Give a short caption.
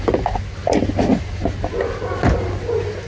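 Scattered sharp taps and knocks of seasoning containers and a bowl being handled while spices go onto fish.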